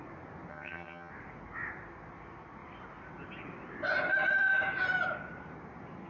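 A rooster crowing once: a single pitched call of about a second and a half, starting about four seconds in, over faint steady outdoor background noise.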